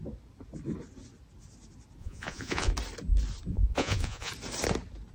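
Photo prints and papers being handled and shuffled: scattered soft rustles and knocks, sparse at first and busier from about two and a half seconds in.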